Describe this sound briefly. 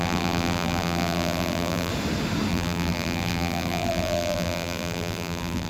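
MP14 rubber-tyred Paris Métro line 14 train pulling in and braking to a stop.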